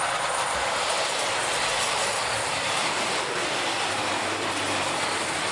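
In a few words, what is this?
train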